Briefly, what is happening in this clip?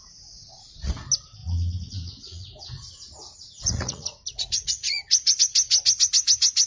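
Caged wiceh songbird singing long, rapid, high-pitched chattering trills, phrase after phrase with short pauses between them.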